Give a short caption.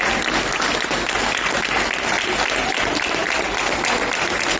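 Audience applauding.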